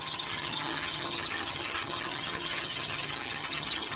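Breadcrumb-coated shrimp deep-frying in hot oil in a pan on medium heat: a steady sizzle.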